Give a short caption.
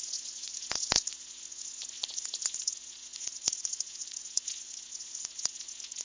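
Audio output of a VLF electric-field receiver: a steady crackling hiss packed with sharp clicks, over a faint steady hum of a few low tones. The operator puts the crackle down to rain hitting the receiver's antenna, and the hum is man-made electrical interference the receiver picks up.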